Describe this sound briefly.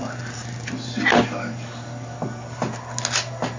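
Plastic LEGO model and bricks being handled on a table.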